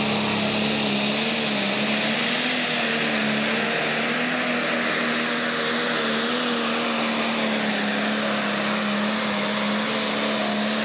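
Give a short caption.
International 966 Light Pro Stock pulling tractor's turbocharged diesel engine running flat out as it drags the sled, a steady loud note whose pitch wavers slightly.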